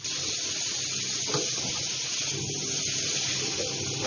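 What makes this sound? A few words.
refrigerant venting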